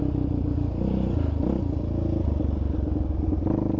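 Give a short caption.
Yamaha Raptor 700 sport quad's single-cylinder four-stroke engine being ridden hard off-road, revving up and down as the throttle opens and closes.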